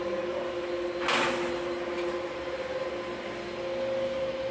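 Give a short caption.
Steady electrical and mechanical hum of a robotic welding cell at rest after the weld, two steady tones over a low rumble.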